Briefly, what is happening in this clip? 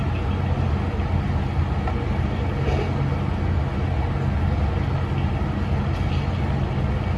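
Steady low mechanical rumble with a constant hum, unchanging throughout, with a few faint clicks.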